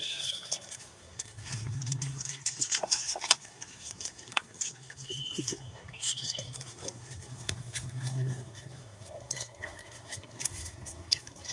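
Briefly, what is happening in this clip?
Songbirds chirping in short repeated phrases, over footsteps crunching through dry leaf litter and a few dull low thuds.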